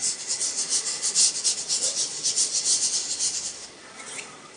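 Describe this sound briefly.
Fingers and hand rubbing dry pastel into thin drawing paper to blend it.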